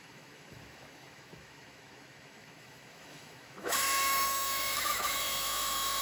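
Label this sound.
log splitter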